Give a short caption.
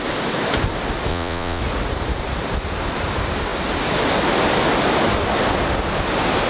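Small surf breaking and washing up onto a sandy beach.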